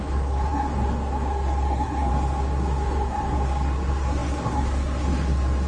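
A sportfishing boat running at cruising speed through rough seas: a steady low engine drone with a steady whine over it and the rush of water along the hull and wake.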